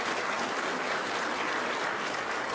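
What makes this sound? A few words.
applause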